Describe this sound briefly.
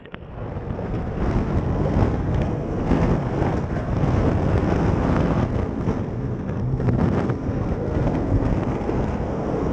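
Wind and water spray rushing over the onboard microphone of a racing powerboat at speed.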